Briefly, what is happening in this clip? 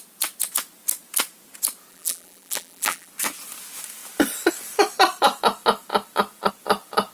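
Pages of a small flip book snapping off the thumb as it is flipped.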